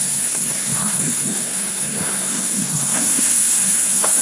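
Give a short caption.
Air hissing into an evacuated vacuum chamber as it is vented slowly back to atmospheric pressure.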